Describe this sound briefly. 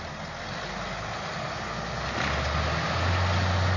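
Valtra tractor's diesel engine running under load with a mounted reversible plough, its sound swelling and fading several times over the stretch.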